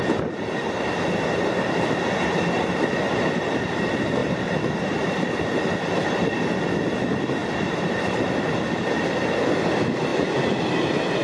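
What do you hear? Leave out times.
Empty flat freight wagons rolling past on a departing train, a steady rumble and clatter of steel wheels on the rails with a thin high-pitched ringing tone over it.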